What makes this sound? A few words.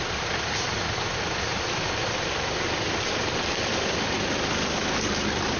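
truck engine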